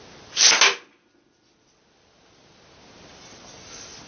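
A sharp, forceful puff of breath blown through a five-foot half-inch metal conduit blowgun, firing a dart, with its hit on the plywood target a split second later.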